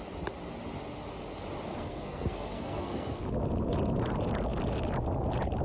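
Typhoon wind and wind-driven rain: a steady rushing hiss. About three and a half seconds in it cuts abruptly to a louder, deeper rumble of wind buffeting the microphone, with car tyres on a wet road.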